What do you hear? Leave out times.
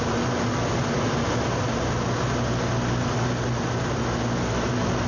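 Hartsfield-Jackson Plane Train, a rubber-tyred automated people mover, heard from inside the car as it runs through the tunnel: a steady motor hum over rolling rumble.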